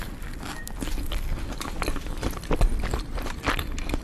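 Close-miked eating sounds of a hamburger being bitten and chewed: a dense run of short, sharp, wet clicks and soft crunches.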